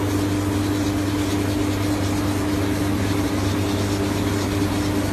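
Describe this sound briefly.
Mobile brick-making machine's engine running with a steady, unbroken drone and hum as the machine moves along laying rows of moulded bricks.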